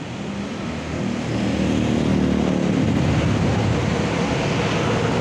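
A motor vehicle running close by, engine rumble and road noise swelling to a peak about halfway through and staying fairly loud afterwards.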